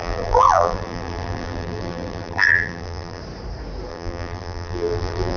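African grey parrot giving two short, loud calls about two seconds apart, the first sliding in pitch and the second sharper and higher.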